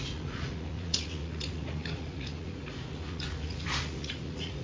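Wet squishing and clicking of fingers mixing rice on a wooden platter, with two sharp clicks about a second apart near the start. Near the end a lime wedge is squeezed over the food.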